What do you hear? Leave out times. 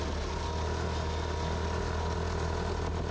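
Small motorcycle engine running at a steady speed while riding.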